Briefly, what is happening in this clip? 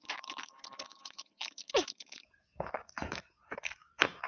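Close-miked eating: chewing and crunching of fried fish and raw long beans in quick, irregular mouthfuls.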